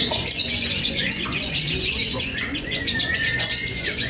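Caged lovebirds chirping in a dense, continuous chatter of high trills, with a brief steady whistle-like note about three seconds in.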